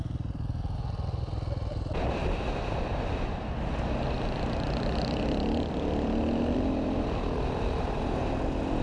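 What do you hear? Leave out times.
Single-cylinder enduro motorcycle engine, first running at low revs.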